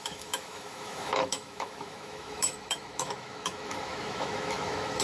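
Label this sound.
spoon and bowl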